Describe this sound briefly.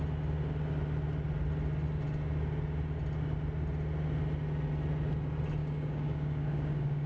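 Isuzu Panther's engine running steadily while driving, heard from inside the cabin as an even, low hum with no change in revs. The car is carrying about 500 kg of rice with the AC on.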